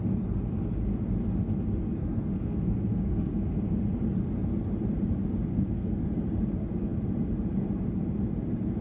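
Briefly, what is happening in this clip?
Cabin noise of a Boeing 737-800 on approach: the steady rumble of its CFM56 engines and airflow over the airframe.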